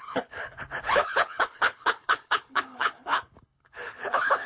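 A person laughing in quick, rhythmic bursts, in two runs with a short pause between them.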